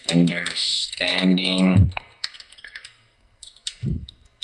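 Computer keyboard typing: a run of quick, uneven keystrokes as a line of text is entered, continuing on its own after a voice stops about two seconds in.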